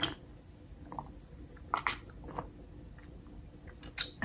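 Close-miked mouth sounds of drinking from a cup: sips and swallows with a few short, wet lip smacks and clicks.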